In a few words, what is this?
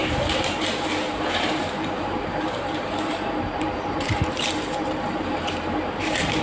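popsicle sticks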